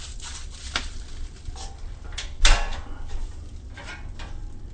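Steel parts of a Chicago Electric adjustable welding table clinking and knocking together as they are handled, with one loud metallic clank a little past halfway, its ring dying away.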